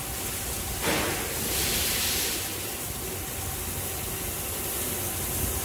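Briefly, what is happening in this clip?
CNC lathe running with its door open while the tool cuts a metal part under a flood of coolant.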